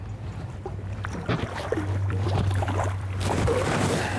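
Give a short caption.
Hooked barbel splashing and swirling at the river surface as it is played in to the landing net: several separate splashes.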